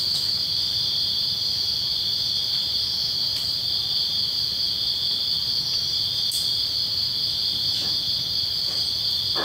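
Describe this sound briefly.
Steady, high-pitched chorus of crickets, with a few faint clicks.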